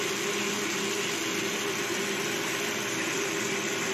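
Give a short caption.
Countertop blender motor running steadily, puréeing a tomato, chili and onion salsa.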